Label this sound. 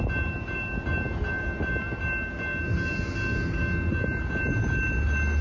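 train horn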